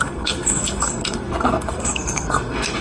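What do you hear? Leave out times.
A person chewing spicy stir-fried pork intestines (gopchang).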